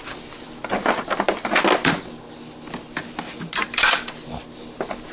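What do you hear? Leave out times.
Small metallic clicks, scrapes and knocks of hex flange nuts being handled and threaded by hand onto the upper strut mount studs, with several louder knocks spread through. A steady low hum runs underneath.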